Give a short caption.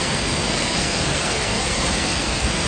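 Mountain stream rushing over boulders, a steady rush of water.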